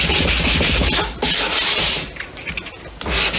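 Hand sanding: sandpaper wrapped on a sanding block rubbed back and forth along a timber frame piece in quick, even strokes, with a short pause about two and a half seconds in.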